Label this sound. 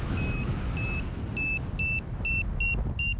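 variometer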